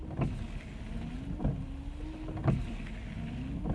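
Inside a car: a steady low rumble with a faint low hum, and a soft thump repeating about every second and a bit.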